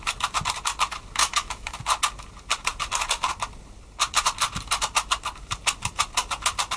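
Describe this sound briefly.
A 3x3 puzzle cube being turned quickly during a solve.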